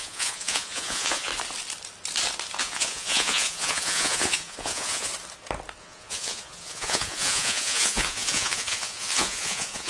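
Black plastic bubble-wrap packaging crinkling and crackling as hands handle it and pull a boxed item out of it, in dense, irregular crackles, with one short knock near the middle.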